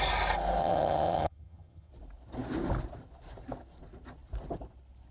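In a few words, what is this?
belt sander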